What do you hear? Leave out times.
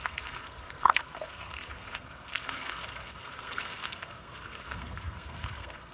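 Small waves lapping and splashing close by, a steady wash full of little ticks.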